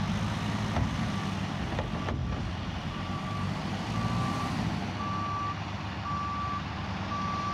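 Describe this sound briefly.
Diesel farm tractors running steadily while muck spreading.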